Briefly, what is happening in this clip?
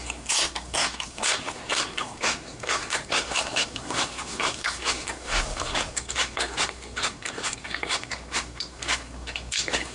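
Raw celery stalks being bitten and chewed close to the microphone: a steady run of crisp, watery crunches.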